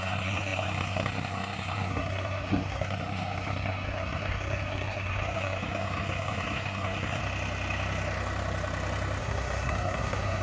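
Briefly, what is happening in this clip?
Heavy tractor engine idling steadily with a low, regular pulse, laid over toy tractors that make no engine sound themselves.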